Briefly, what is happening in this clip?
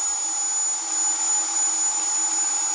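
Exposed vacuum-cleaner motor running up under rising voltage, its whine climbing steadily in pitch.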